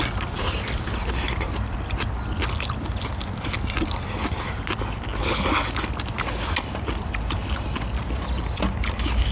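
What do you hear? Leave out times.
Several people eating braised spicy seafood: chewing and slurping, with scattered sharp clicks of chopsticks against bowls and shells, over a low steady rumble.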